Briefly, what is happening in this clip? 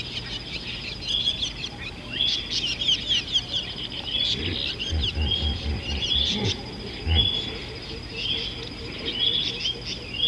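Outdoor bush ambience.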